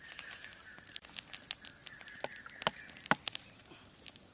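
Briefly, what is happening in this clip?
A small fire of dry leaves burning and crackling.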